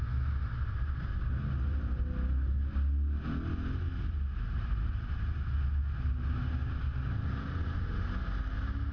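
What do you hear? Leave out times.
Sprint car's engine driven hard on a circuit, heard from a bonnet-mounted camera. It pulls up through the revs several times.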